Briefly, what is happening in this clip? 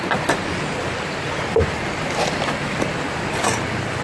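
Camp cooking gear being handled: about half a dozen scattered light knocks and clinks, a few with a brief metallic ring.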